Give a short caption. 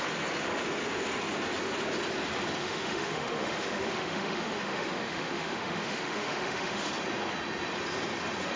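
Freight cars of a passing train, tank cars and boxcars, rolling by close at hand: a steady, unbroken noise of steel wheels running on the rails, with a few brief faint wheel squeals.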